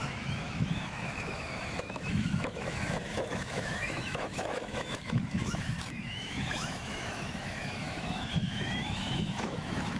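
Radio-controlled UTV trucks racing over loose gravel: their motors whine, rising and falling in pitch as they accelerate and back off, with tyres scattering gravel and sharp knocks from jumps, landings and cars hitting each other.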